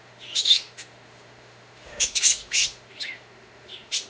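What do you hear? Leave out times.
Budgerigar giving contact calls to another budgie.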